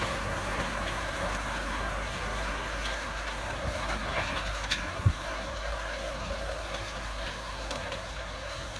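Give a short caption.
Kubota M6040 tractor's diesel engine running steadily under load while pulling a disc plough through dry soil.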